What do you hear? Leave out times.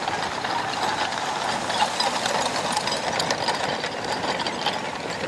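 Horse-drawn iron chain harrow dragged over grass, its metal links rattling and clinking steadily as it breaks up manure spread on the meadow.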